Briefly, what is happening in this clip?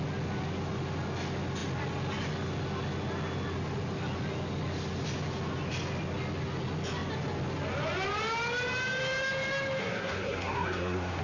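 Roller coaster ride machinery: a steady low hum with occasional sharp clanks while the train waits in the station.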